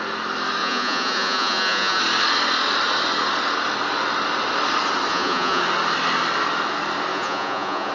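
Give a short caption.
A motorcycle passing along the street.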